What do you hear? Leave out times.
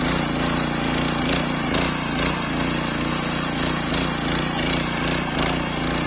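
5.5 hp engine of a walk-behind rotary tiller running steadily under load as its tines churn through the soil, with scattered faint clatters.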